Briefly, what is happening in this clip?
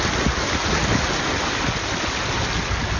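Steady rushing noise of wind on the microphone, with a low rumble underneath.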